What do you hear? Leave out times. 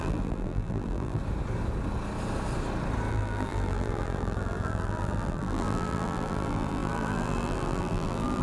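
CFMoto 625 cc ATV engine running under way on a snowy track, its pitch rising and falling with the throttle, over a steady low rumble.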